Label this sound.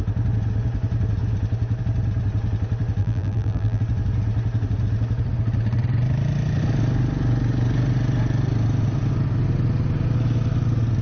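vehicle engine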